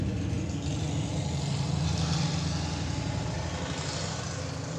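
A steady low hum with a faint hiss above it, slowly fading.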